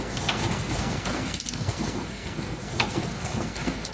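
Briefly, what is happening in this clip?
Automatic cable-feeding, cutting, stripping and Schuko plug insert crimping machine running: a steady mechanical clatter over a low hum.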